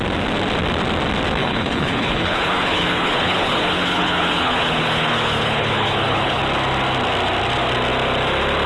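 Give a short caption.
Yamaha XT motorcycle engine heard from the bike while riding a winding road, its pitch falling and rising with throttle and gear changes.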